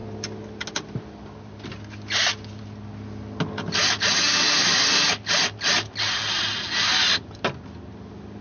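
Tape being pulled off a roll: a short rip, then a loud, long tearing noise in several pulls with brief breaks.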